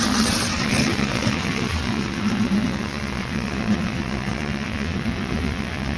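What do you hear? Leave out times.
Model trains running on the layout's track: a steady rolling rumble with a low hum.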